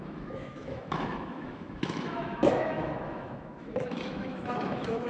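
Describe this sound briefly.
Soft tennis balls being hit by rackets and bouncing on the court.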